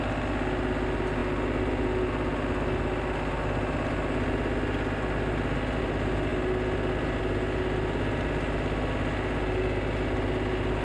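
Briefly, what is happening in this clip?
John Deere compact tractor engine running steadily while pulling hay equipment through the field.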